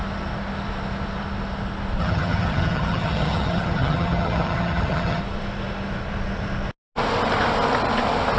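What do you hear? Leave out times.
Fendt tractor diesel engines running steadily under load while working a potato field, over three shots cut together with two brief drop-outs.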